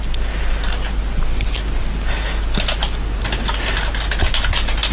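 Typing on a computer keyboard: a run of light, irregular keystrokes over a steady low hum.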